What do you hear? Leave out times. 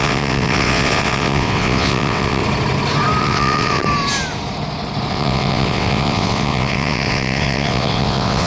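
Flatbed tow truck's engine running steadily.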